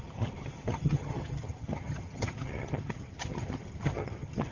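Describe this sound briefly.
Footsteps walking along a dry dirt path: an irregular run of short soft steps.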